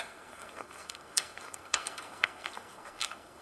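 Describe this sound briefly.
Light, irregular metallic clicks and taps, about a dozen, from a Honda R18A engine's timing chain as it is worked loose around the crankshaft sprocket by hand.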